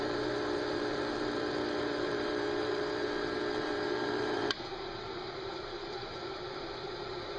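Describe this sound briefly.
Rancilio Silvia espresso machine's vibratory pump humming steadily while the shot pulls.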